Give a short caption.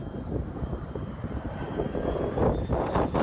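A large jet air tanker passing low overhead, its engines a loud, steady rumble with a thin high whine.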